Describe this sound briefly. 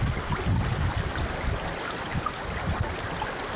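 Shallow rocky stream running and babbling steadily, with irregular gusts of wind rumbling on the microphone.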